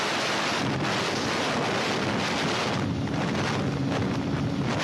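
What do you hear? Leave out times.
Heavy wind buffeting a helmet or body-mounted microphone on a Honda CBR250R at highway speed.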